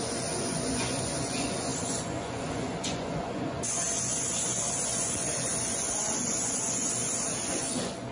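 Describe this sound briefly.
Dental handpiece spinning a white polishing wheel against a temporary crown held in the fingers.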